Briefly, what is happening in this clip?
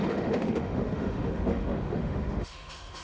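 Freight cars rolling past at close range: a loud, steady rumble and clatter of steel wheels on the rails.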